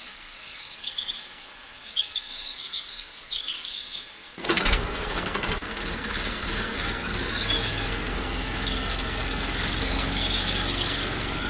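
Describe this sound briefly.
Birds chirping.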